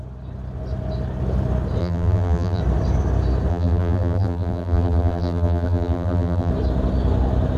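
Outdoor urban ambience: a steady low rumble of distant city traffic, with a faint steady hum and a few faint high chirps.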